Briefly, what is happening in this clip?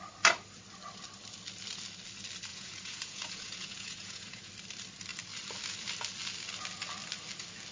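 Oil sizzling steadily in a frying pan of onions, peanuts and spices as washed poha (flattened rice) is added by hand.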